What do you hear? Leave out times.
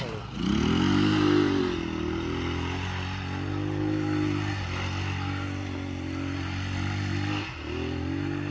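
Engine of a 250 cc quad bike (ATV) running under throttle as it is ridden.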